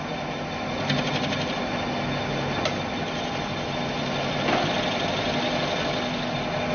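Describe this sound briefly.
Metal clanks and knocks as a steel bar is loaded and clamped in a lathe chuck.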